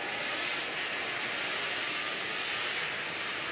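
Diesel commuter train (KRD) passing at speed, giving a steady noise of wheels on rails that swells about half a second in and eases near the end.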